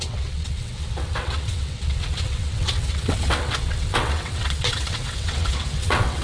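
Steak sizzling in a hot cast-iron skillet on a woodstove, with several sharp crinkles from a plastic zip-top bag being handled.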